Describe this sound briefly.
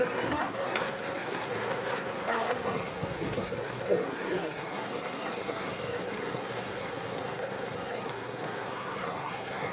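Indistinct background voices of people talking, with no clear words, over a faint steady hum.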